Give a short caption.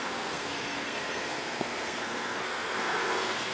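Steady city traffic and road noise heard while riding along in traffic.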